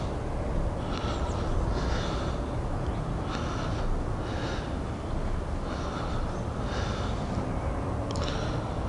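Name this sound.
breathing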